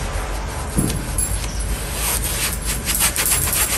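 Paintbrush scrubbing thin, watered-down chalk paint into upholstered chair fabric: soft, scratchy strokes in a quick run, busier in the second half.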